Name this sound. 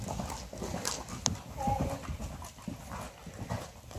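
horse hooves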